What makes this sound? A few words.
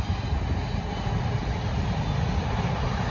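freight train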